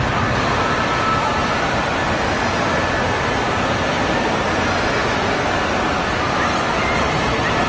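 Wave pool water washing and splashing, a steady, even din, with faint shouts and chatter from many swimmers mixed in.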